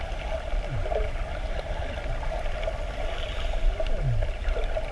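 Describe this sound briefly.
Muffled underwater sound from a camera held just below the sea surface: water sloshing and gurgling over a steady hum.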